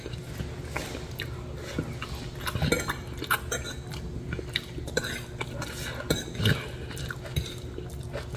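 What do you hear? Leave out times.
Close-up chewing of soft noodles and vegetables, with scattered sharp clicks and scrapes of a fork on the plate.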